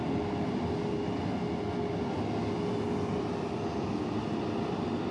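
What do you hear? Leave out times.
Heavy rescue trucks' diesel engines idling close by: a loud, steady drone with a held hum.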